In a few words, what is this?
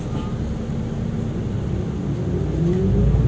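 bus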